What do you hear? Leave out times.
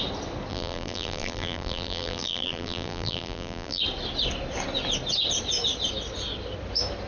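Wild birds chirping and twittering with short high notes.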